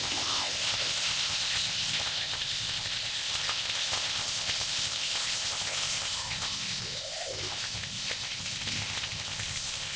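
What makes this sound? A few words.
frying food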